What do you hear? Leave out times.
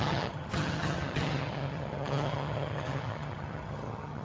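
Basketball thudding on a hardwood gym floor, a dozen or so sharp bounces at irregular intervals, each echoing in the large hall.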